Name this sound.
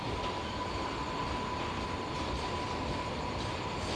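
train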